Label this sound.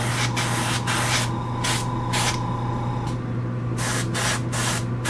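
airbrush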